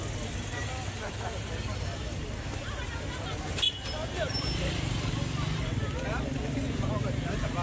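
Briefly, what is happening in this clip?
Street noise.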